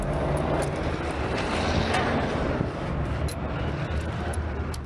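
U-Haul box truck's engine idling with a steady low rumble, with a couple of light clicks about one and a half and two and a half seconds in.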